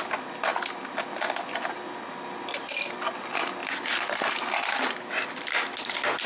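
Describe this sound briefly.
Plastic wrapping and foam packaging crinkling and crackling in irregular bursts as they are handled and pulled apart.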